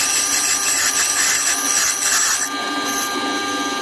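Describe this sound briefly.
1893 Strube & Fils lathe turning a brass rod: a steady whine from the spinning machine, with about four stretches of high-pitched cutting noise as the tool takes passes along the brass to form a tapered tip.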